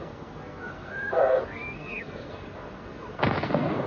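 Stadium crowd hushed for the start, a brief voice about one and a half seconds in, then the starter's pistol fires about three and a half seconds in, sending the sprinters away on a false start.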